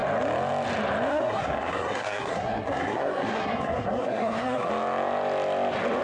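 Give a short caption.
Formula Offroad hill-climb buggy's engine revving hard under load on a steep dirt climb.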